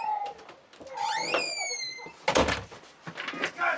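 Wooden door hinge creaking in long, drawn-out squeaks as the door swings open. A single loud thump follows about two and a half seconds in, with small knocks and clicks around it.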